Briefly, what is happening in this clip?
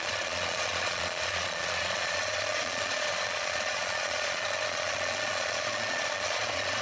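8mm cine projector running, a steady, rapid mechanical clatter of the film transport with a constant whine over it.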